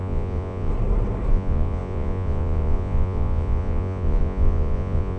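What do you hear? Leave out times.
Volkswagen Jetta driving, heard from inside the cabin: a steady low rumble of engine and road noise.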